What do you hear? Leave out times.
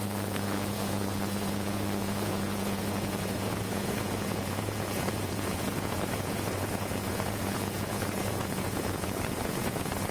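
DJI 550 multirotor drone's brushless motors and propellers droning steadily, a constant low hum over rushing air noise on the onboard camera's microphone.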